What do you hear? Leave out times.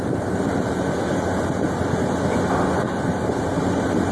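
Freight train rolling slowly past: a steady low rumble with a faint hum underneath and a few light clicks.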